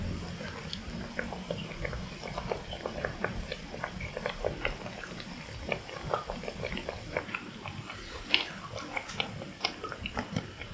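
Chicken nuggets deep-frying in hot oil in a pan, with an irregular, continuous crackling and popping of the oil.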